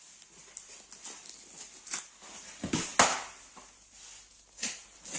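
Irregular knocks and thumps of whole mutton carcasses being handled on a work table, the heaviest thud about three seconds in as a carcass half is lifted and set down, with lighter knocks of knife and meat on the table between.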